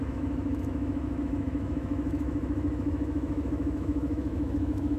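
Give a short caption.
SM42 diesel-electric shunting locomotive pulling away with a passenger train, its eight-cylinder diesel engine working under load.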